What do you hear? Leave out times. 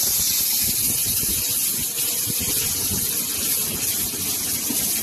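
Steam locomotive letting off steam.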